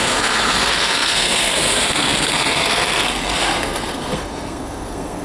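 Minitrains Brigadelok 009 narrow-gauge model locomotive running along the track: its mechanism and wheels grow louder about half a second in and then fade away about three and a half seconds in.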